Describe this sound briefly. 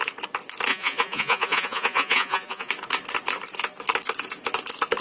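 Computer keyboard keys being pressed in quick succession.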